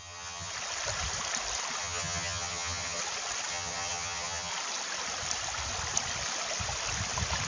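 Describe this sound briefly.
Meltwater running and trickling down the face of a melting ice patch in many small rivulets.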